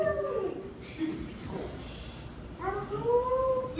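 A person's voice in long, drawn-out howls, twice: one fading out within the first second, another starting about three seconds in.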